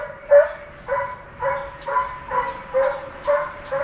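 A hunting chase dog barking steadily, about two barks a second. It is baying on the trail of deer during a driven hunt, pushing the game toward the waiting shooters.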